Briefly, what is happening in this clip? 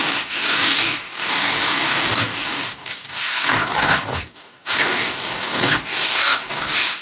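Irregular rubbing and scraping in uneven strokes, broken by short pauses.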